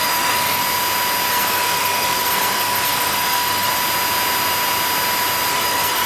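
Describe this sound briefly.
Small single-engine piston airplane's engine and propeller running at full takeoff power during the takeoff roll, heard from inside the cockpit as a loud, steady drone.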